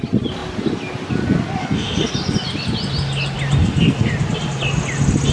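Small birds chirping, with many short falling calls and a fast high trill, over close rustling and soft mouth sounds of fingers being licked clean of wood apple mash.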